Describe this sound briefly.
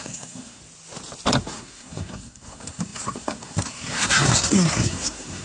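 Handling knocks and rustles as a car door is opened and someone gets in.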